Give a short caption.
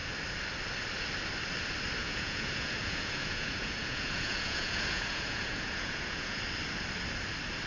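Sea surf breaking and washing over shoreline rocks: a steady rush of foaming water that swells and eases.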